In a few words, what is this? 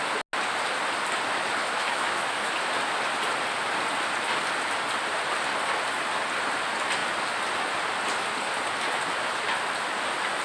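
rain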